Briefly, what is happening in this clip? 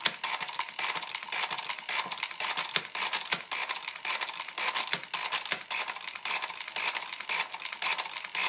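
Hamann Manus F mechanical calculator cranked continuously through an automatic division.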